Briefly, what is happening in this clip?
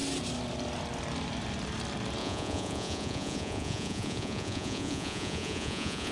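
Suzuki Samurai's four-cylinder engine revving up and down under load as it churns through a deep mud hole, with other trucks' engines running.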